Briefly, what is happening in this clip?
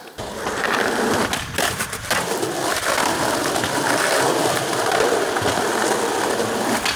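Skateboard wheels rolling over smooth concrete, broken by several sharp clacks and impacts of the board popping and landing.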